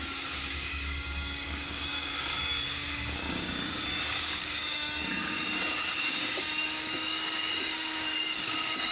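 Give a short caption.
Electric hand mixer running steadily, its beaters churning flour into a creamed butter and egg batter.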